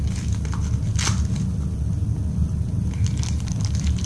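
Plastic packaging being crinkled and torn open: a few sharp crackles, the loudest about a second in, over a steady low hum.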